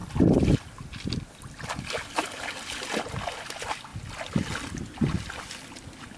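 Feet wading through shallow paddy water, sloshing and splashing: a loud slosh in the first second, then quieter irregular splashes.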